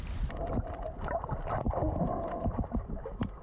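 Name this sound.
underwater water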